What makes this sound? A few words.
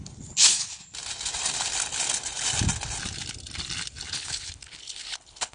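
aluminium foil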